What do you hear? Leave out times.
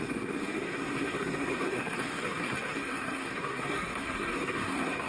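Sikorsky S-58 helicopter approaching.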